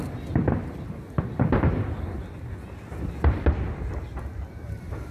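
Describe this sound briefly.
Aerial fireworks shells bursting: a string of sharp booms at irregular intervals, several close together in quick pairs.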